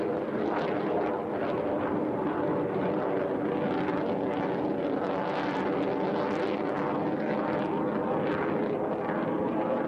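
Steady jet engine noise from a military jet flying overhead, a dense rushing sound with a droning hum in it, dipping slightly near the end.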